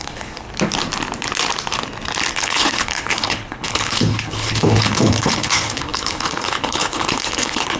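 Plastic bags and bubble wrap crinkling irregularly as they are handled and pulled open by hand to unwrap small silver bars.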